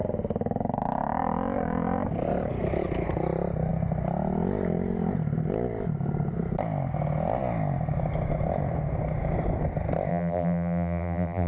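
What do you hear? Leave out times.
Dirt bike engines revving.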